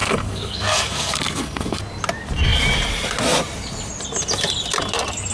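Hard plastic armrest console of a Honda Civic FN2 being worked free and lifted out of the centre console: a series of irregular plastic clicks and knocks, with a brief scrape a little under halfway through.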